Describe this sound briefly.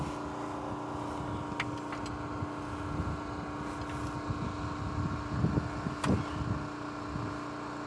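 A steady mechanical hum from a running motor, with wind gusting on the microphone and a few faint clicks.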